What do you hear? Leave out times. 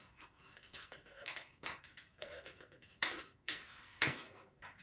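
Knitting needles clicking and scraping quietly as stitches are worked, in an irregular run of small ticks with a few brief rustles of yarn.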